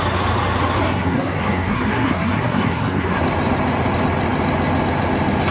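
Heavy diesel engines running steadily at the loading site, a constant low hum with a steady drone.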